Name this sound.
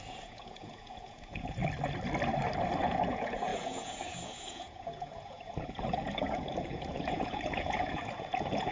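scuba regulator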